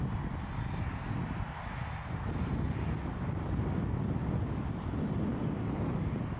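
Walkera F210 racing quadcopter's brushless motors and propellers buzzing steadily as it flies past, over a strong low rumble.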